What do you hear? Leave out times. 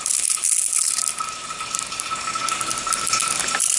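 Small neodymium magnet balls (Nanodots) being squeezed and reshaped in the hand, giving clusters of quick, sharp clicks and crackles as the balls snap together and slide over one another.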